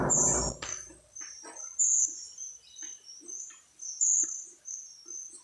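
Chalk tapping and scratching on a blackboard as short marks are written, with high chirping repeated a few times a second behind it. A loud noise at the start fades out about half a second in.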